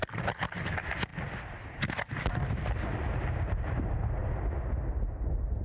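Fireworks going off in a demonstration: a rapid string of sharp bangs and cracks over about two seconds, then a loud low-pitched rush with a few scattered faint crackles as it dies away.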